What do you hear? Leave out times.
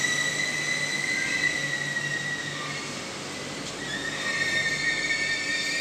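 Civia electric commuter train pulling into an underground station platform.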